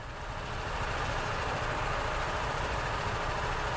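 Riding on a BMW G310R single-cylinder motorcycle: steady wind rush on the helmet microphone over the engine running and road noise, unbroken throughout.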